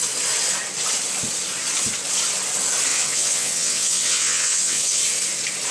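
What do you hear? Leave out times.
Kitchen faucet's pull-down spray head running steadily, the water splashing through shampoo-lathered hair into the sink as the shampoo is rinsed out.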